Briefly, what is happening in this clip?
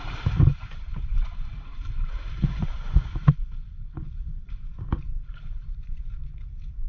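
Muddy water sloshing and splashing as people wade and scoop with their hands in a shallow pool, with scattered knocks and a steady low rumble.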